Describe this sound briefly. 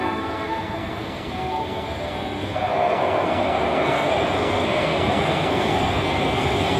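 Osaka Metro subway train moving along the platform.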